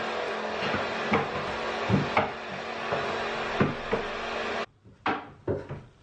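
Vacuum pump of a goat milking machine running steadily, with a few sharp knocks on the wooden milking stand over it. The pump cuts off suddenly about five seconds in, followed by a few light knocks and clatters.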